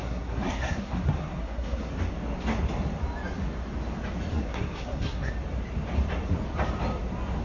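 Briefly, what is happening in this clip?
Passenger train coach in motion, heard from inside: a steady low rumble from the wheels on the track, with irregular clacks and knocks as the wheels pass over rail joints.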